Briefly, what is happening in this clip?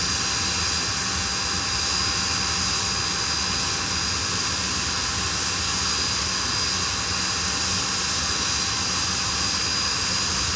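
Blackburn Buccaneer's twin Rolls-Royce Spey turbofans running steadily on the ground: a constant jet whine with a high, steady tone over a broad rush.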